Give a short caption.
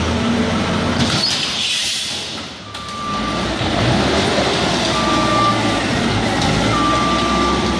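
Forklift engine running and revving up and down as it maneuvers, with its backup alarm beeping in two spells.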